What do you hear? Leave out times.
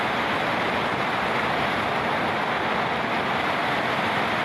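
Steady, loud rain falling on trees and garden foliage, an even hiss that does not change.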